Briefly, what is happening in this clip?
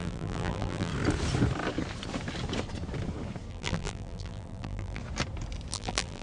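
People climbing out of a truck with rifles and gear: scattered clicks, knocks and clothing rustle from doors and equipment, over a continuous low rumble.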